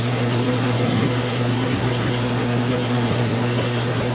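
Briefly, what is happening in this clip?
Wilton horizontal bandsaw running through a cut in bar stock with its coolant flowing: a steady motor and blade hum with a constant trickling wash of coolant over it.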